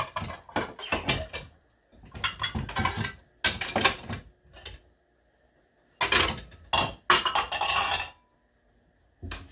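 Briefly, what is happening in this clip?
Kitchen utensils and dishes clattering in several separate bursts as they are handled and rummaged through at the counter.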